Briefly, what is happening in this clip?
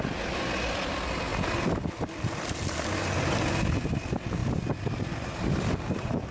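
Wind buffeting the microphone of a handlebar-mounted camera on a moving bicycle, mixed with road noise and motor vehicles passing close by.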